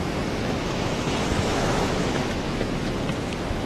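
Ocean surf and seaside wind: a steady rushing hiss that swells about a second in as a wave washes up, then eases off.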